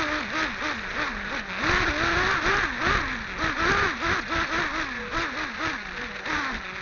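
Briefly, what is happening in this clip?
Team Associated RC8B 1/8-scale buggy's small nitro engine heard from on board, revving up and down as the throttle is worked.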